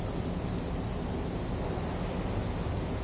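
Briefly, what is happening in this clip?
A steady high-pitched insect chorus over the low rumble of wind and surf.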